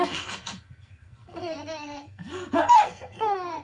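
A toddler laughing hard while being tickled: a loud burst at the start, then, after a short pause, three high laughs that fall in pitch.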